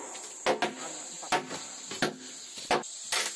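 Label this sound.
wood striking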